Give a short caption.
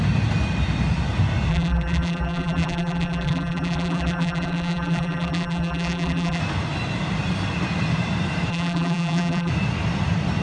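CSX double-stack container train rolling past: a steady rumble of steel wheels on rail.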